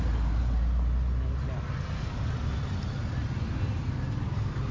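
Steady low motor-vehicle rumble, with most of its weight in the deep bass.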